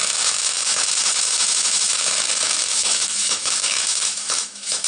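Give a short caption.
MIG welder's arc crackling steadily as a bead is laid on a steel frame.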